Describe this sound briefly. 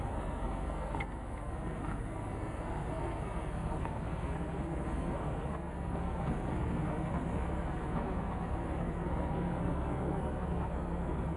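Diesel engine of a loaded International logging truck running as it drives off.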